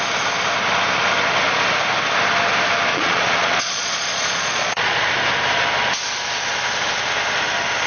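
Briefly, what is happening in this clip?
Track tamper machine running, a steady engine and hydraulic whine.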